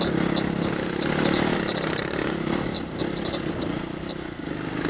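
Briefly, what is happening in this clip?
Off-road motorcycle engine running at varying revs on a rough gravel trail, its pitch rising and falling as the throttle opens and closes, with stones clattering and ticking against the bike.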